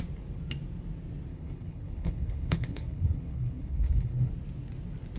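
Scattered light clicks and ticks as small metal fork parts are handled in the fingers and set down, with a quick cluster of clicks about halfway through.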